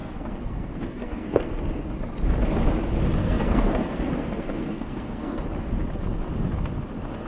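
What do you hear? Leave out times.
Wind buffeting the microphone: a continuous rushing noise, heaviest at the low end, that swells and eases.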